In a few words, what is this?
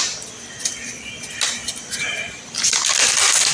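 plastic packet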